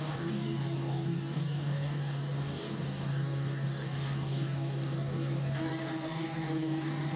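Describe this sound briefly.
Engines of large robotic show machines running with a loud, steady drone.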